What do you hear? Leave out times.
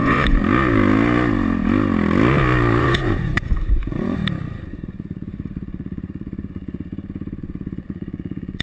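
Yamaha YZ450F's four-stroke single-cylinder engine climbing a steep dirt hill.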